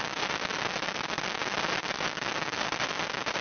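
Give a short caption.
Pyroland 'Queen of Welding' ground fountain (Vulkan) burning.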